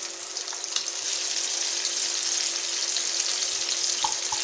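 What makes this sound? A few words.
frying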